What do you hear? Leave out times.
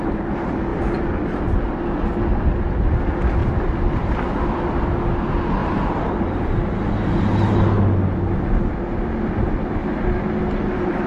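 Steady wind and road noise from riding a Sleeper XP e-bike, with a low hum that shifts in pitch a few times.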